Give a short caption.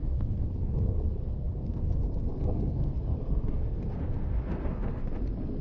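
Deep, steady rumble of an erupting volcanic vent.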